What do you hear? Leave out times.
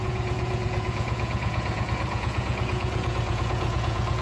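Single-cylinder Dongfeng diesel engine fitted to an asphalt cutter, running steadily with an even chugging beat.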